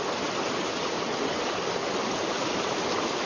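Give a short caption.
Steady rushing of a fast river running over rocks and riffles.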